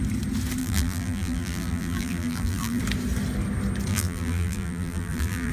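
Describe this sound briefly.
Water sloshing and dripping, with twigs and stakes knocking and crackling, as hands grope through a brush-and-stake fish trap in shallow muddy water, over a steady low hum.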